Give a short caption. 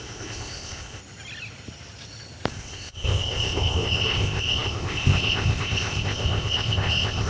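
Insects chirping outdoors in rapid, repeated pulsing trains.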